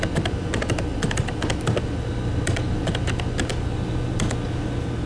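Typing on a computer keyboard: an uneven run of keystrokes as a web address is entered, ending with one louder keystroke about four seconds in. A faint steady hum lies underneath.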